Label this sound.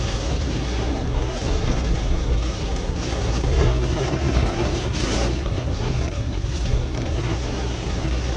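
rain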